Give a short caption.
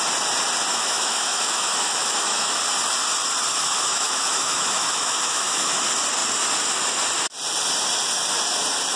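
Several Lionel O-gauge toy trains running at once on tinplate track: a steady, even rushing rumble of their motors and steel wheels.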